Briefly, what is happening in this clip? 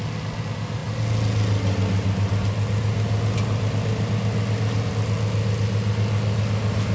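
Deutz-Fahr tractor engine working under load to drive an FAE UMM/DT forestry mulcher as its rotor shreds felled tree branches.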